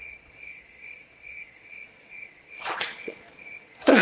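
Cricket chirping: an even, high chirp repeating about three times a second, with a brief rustle about three seconds in.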